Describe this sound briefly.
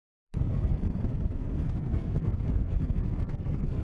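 Silence.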